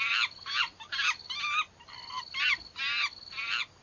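Chimpanzee calling in a quick run of short, high-pitched calls, about two a second.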